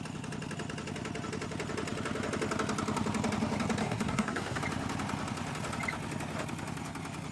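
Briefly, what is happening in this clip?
A motor vehicle engine passing by.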